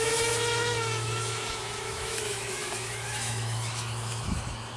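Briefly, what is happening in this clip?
Walkera F210 racing quadcopter flying, its brushless motors and propellers whining in tones that swoop up and down with the throttle.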